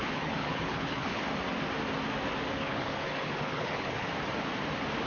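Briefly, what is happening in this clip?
Steady, even hiss with a faint low hum underneath and no speech, the constant background noise of the room.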